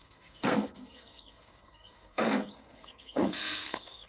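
Two short, dull knocks about two seconds apart, then a brief rustling hiss near the end.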